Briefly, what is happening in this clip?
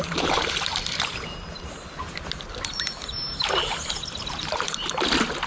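Water splashing and sloshing in several separate bursts as a hooked smallmouth bass jumps and thrashes at the surface of a shallow river while being played on a spinning rod.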